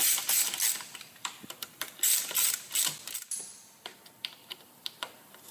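Irregular metal clicks and ticks of a hand hex driver turning and seating the screws on a motorcycle clutch pressure plate, densest in the first second and again around two seconds in, then thinning to a few scattered ticks.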